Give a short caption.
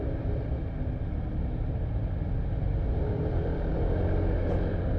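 Yamaha NMAX 155 scooter under way in traffic, its engine note wavering up and down over a heavy low rumble of wind and road.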